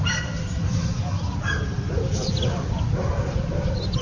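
Outdoor winter ambience: a steady low rumble of wind on the microphone, with scattered short, high, downward-sweeping chirps of small birds.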